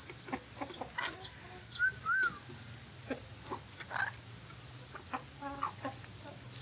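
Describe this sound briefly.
Chickens clucking, with scattered short, sharp calls.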